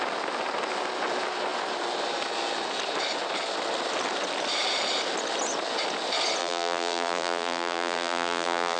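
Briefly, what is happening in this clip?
Motorcycle riding at road speed: a steady rush of wind and road noise over the bike-mounted microphone, with the motorcycle's engine running underneath.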